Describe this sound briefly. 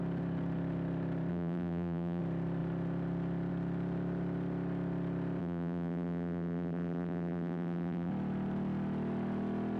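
Ducati 1199 Panigale S's 1198 cc Superquadro L-twin engine running at highway speed, heard from the rider's seat.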